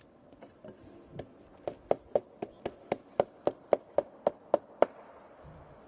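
Thin wooden kumiko pieces being tapped home into a shippō lattice with a wooden block. A few light taps build into a run of about a dozen sharp wooden knocks, about four a second, which stop about a second and a half before the end.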